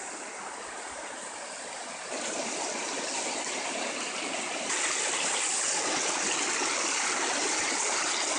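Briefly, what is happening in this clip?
Water rushing over the rock slabs and cascades of a rain-swollen waterfall, a steady rush of white water.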